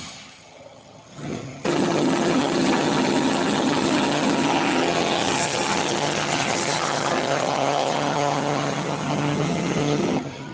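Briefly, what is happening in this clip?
No-prep drag race cars revving at the starting line and launching, the engine note climbing steeply as each car accelerates away. There are several separate runs with abrupt cuts between them.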